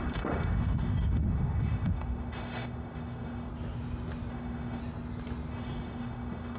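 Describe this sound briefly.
Fillet knife clicking and scraping against a small fish's skin and bones as its meat is cut away by hand: a run of irregular short ticks.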